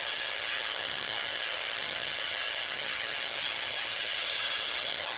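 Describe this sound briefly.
Handheld hair dryer blowing steadily.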